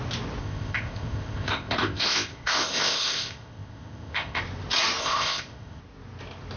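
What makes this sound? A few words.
power driver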